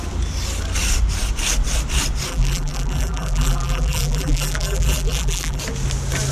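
Hand pruning saw cutting through a fresh eucalyptus limb in rapid, even back-and-forth strokes, over a steady low hum; the strokes thin out near the end.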